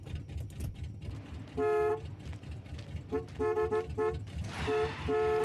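A car horn honking: one honk about one and a half seconds in, a quick run of short toots, then two more honks near the end, over the low rumble of an engine.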